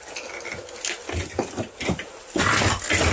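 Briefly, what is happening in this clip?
Fabric of a hoodie scraping and rustling against rock, with gloved hands and feet scuffing and knocking on stone while climbing through a tight rock crevice.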